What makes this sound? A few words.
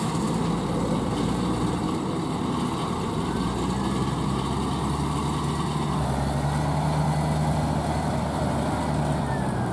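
wheel loader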